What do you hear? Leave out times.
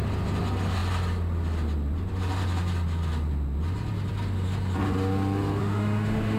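Citroën C1 race car's engine pulling hard through the gears. The revs climb steadily.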